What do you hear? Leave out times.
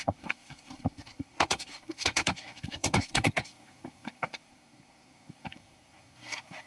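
Spruce boards of a dowel-jointed shelf knocking and tapping together as the pieces are handled and fitted.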